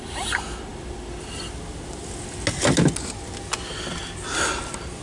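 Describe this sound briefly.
Low steady rumble inside a car cabin.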